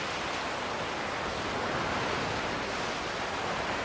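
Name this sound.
ocean waves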